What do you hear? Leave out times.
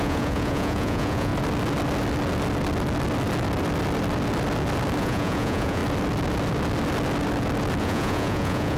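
Motorcycle cruising at a steady speed: an unchanging engine note under a constant rush of wind and road noise on the handlebar-mounted microphone.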